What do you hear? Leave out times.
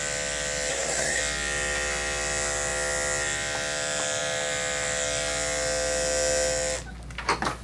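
Handheld pet blow dryer running: a steady motor whine with rushing air.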